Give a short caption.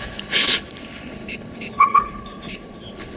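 Hounds baying on a deer chase.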